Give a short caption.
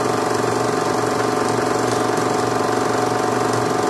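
A film projector running steadily, an even mechanical whirr with a fixed hum.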